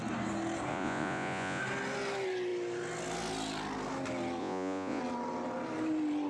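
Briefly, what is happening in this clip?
Racing cars passing one after another through a corner, their engines revving up and dropping back with gear changes.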